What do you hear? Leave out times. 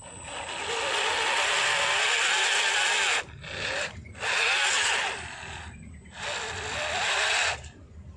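MN99S 1:12 RC crawler's small electric motor and gearbox whining in repeated bursts with short pauses between them as the throttle is worked, driving the truck up a loose dirt slope.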